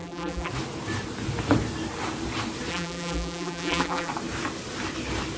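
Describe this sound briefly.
Silicone spatula stirring sticky honey-coated nuts in a frying pan.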